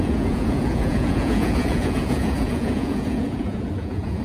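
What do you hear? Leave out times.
Norfolk Southern freight train's cars rolling past: steady heavy rumble and clatter of steel wheels on rail.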